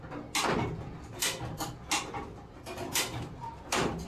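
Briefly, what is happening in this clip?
Hand-operated hoist being worked to lift a car body off its frame.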